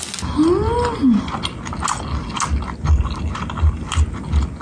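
Oil sizzling under dumplings frying in a pan, cut off less than half a second in. It is followed by a run of scattered mechanical clicks and ticks with a few low thumps, and a quick up-and-down sliding tone about a second in.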